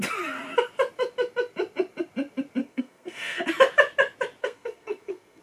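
A woman laughing hard in two long runs of quick, even laughs, about five a second, the first run sinking in pitch, with a gasping breath in about halfway through.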